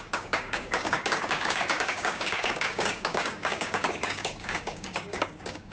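Small audience clapping in a hall: scattered claps at first, building to steady applause through the middle and thinning out near the end.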